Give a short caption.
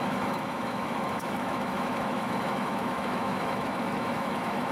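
Metal lathe running steadily under a turning cut, a carbide insert cutting a steel bar, with a few steady whining tones over the even cutting and machine noise.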